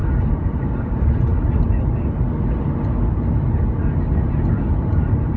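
Steady road and engine noise of a car driving along a city street, heard from inside the cabin as a low, even rumble.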